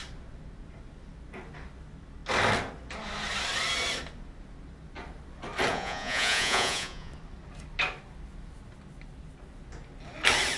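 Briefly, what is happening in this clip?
Power drill backing out the screws of the dryer's tub support and blower housing, running in about a dozen short bursts with pauses between, the motor's pitch rising and falling within some of them.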